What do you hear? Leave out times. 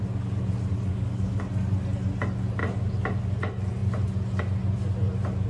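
Commercial kitchen sounds.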